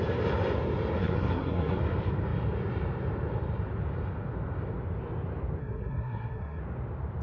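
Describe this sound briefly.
Boeing 737 jet airliner climbing out after takeoff, its twin turbofan engines at takeoff power.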